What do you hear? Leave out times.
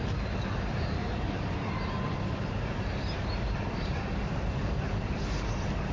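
Steady low outdoor rumble, with a few faint bird chirps above it.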